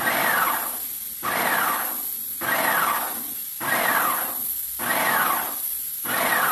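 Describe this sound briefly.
Graco X5 electric airless paint sprayer spraying through a 310 tip at low pressure.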